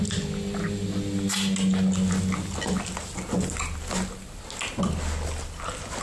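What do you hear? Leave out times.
Close-up eating sounds of fufu and stretchy okro and ogbono soup eaten by hand: wet chewing, lip-smacking and slurping soup off the fingers, with many sharp smacks. A low hum runs underneath at times.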